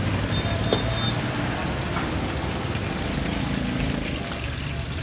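Steady street traffic noise with a vehicle engine running low at the start. A short high-pitched beep sounds about half a second in, along with a single light click.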